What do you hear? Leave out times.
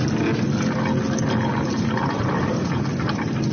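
Fluid pouring steadily out of a tipped plastic container into a drain pan, a continuous splashing trickle of liquid into liquid.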